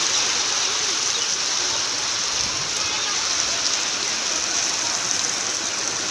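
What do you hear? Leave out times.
Heavy storm rain pouring down steadily, a dense even hiss.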